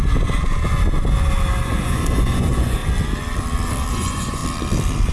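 Twin nitro glow engines of a radio-controlled Cub model airplane buzzing in flight, a steady whine that eases slightly about two-thirds of the way through, over a heavy low rumble of wind on the microphone.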